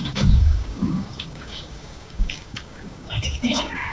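Several people whispering together, faint and tense, with a low thump about half a second in.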